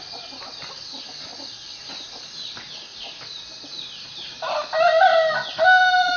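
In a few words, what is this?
rooster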